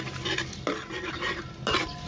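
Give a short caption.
Chopped garlic and chili sizzling in hot soybean oil in a large metal wok, stirred with a metal ladle that scrapes and clinks against the pan several times.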